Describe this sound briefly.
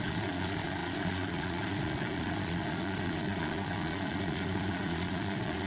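Beko WTB741R2A washing machine's drum spinning at about 400 rpm, with a steady motor hum.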